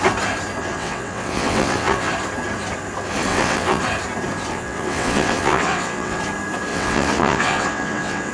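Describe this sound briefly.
C4 envelope-inserting mailing machine running.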